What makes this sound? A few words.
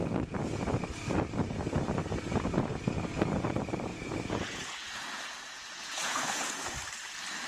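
waves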